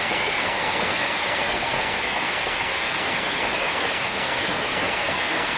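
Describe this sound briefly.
Heavy hail falling, hailstones pelting a clear corrugated plastic roof and the ground in a loud, steady, dense hiss.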